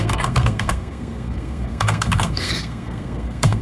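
Typing on a computer keyboard: a quick run of keystrokes at the start, a few more about two seconds in, and a single key press near the end.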